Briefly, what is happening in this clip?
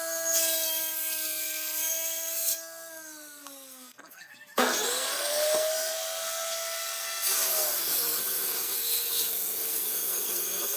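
Table saw running with a steady high motor whine, making two short cuts through wood, its pitch dipping slightly under each cut.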